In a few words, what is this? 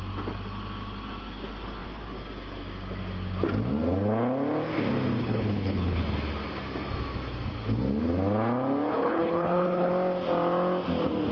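engine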